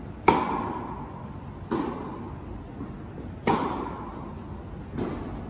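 Tennis rally: a ball struck back and forth by rackets, four hits about a second and a half apart. The nearer player's hits are louder than the far player's, and each echoes briefly in the large indoor hall.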